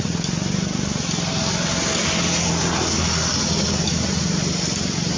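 A motor vehicle's engine running with a steady low hum, growing louder a little past halfway and then easing off.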